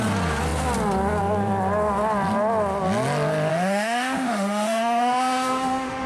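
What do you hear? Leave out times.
Subaru Impreza rally car's engine revving up and down as it slides through a corner.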